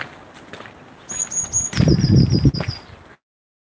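A small bird's rapid trill of high, evenly repeated notes, stepping down in pitch partway through, with low thumping noise underneath. The audio then cuts out completely to silence.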